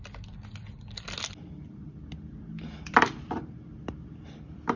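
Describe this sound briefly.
Plastic snack wrapper being crinkled and torn open.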